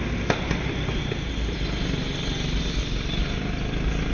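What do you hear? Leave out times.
Onboard sound of a go-kart driven at speed: steady engine and tyre noise, with a few sharp knocks.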